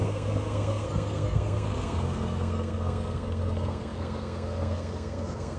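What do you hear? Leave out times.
Boat engine running steadily at low cruising speed.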